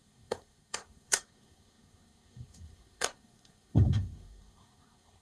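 Homemade clear-glue slime with orbeez being pressed and poked by fingers, giving a few sharp clicks and pops as air pockets burst, then a louder low thump about four seconds in as the slime is lifted and handled.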